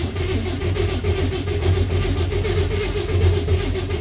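Starter motor cranking the 1963 Corvair Monza Spyder's turbocharged air-cooled flat-six, steady with a fast even chug, and the engine not catching. The car has not been started in about a year, and the owner thinks the starting fluid never reached the carburetor.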